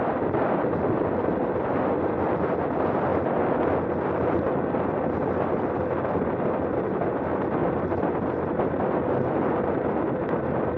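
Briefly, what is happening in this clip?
Wind buffeting the microphone of a handlebar-mounted camera on a road bike descending at about 25 to 30 mph: a loud, steady rushing noise with an even hum running through it.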